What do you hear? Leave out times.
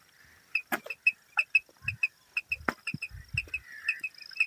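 Hand-held tapcha quail call, played in short high-pitched notes that repeat quickly, often in pairs.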